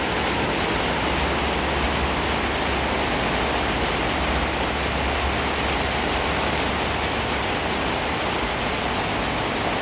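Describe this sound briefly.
Heavy rain falling steadily on garden plants and wet paving, an even, unbroken hiss.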